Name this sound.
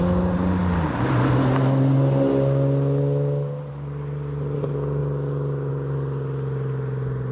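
car exhaust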